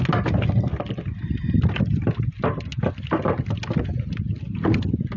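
Handling noise in a small boat: irregular knocks and taps, sharpest right at the start and about four and a half seconds in, over a steady low wash of water against the hull, as a small fish is taken off the hook.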